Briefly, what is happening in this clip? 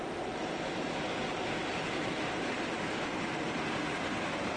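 Class 47 diesel locomotive in Colas Rail livery, running light engine through the station with its Sulzer V12 engine and its wheels on the rails.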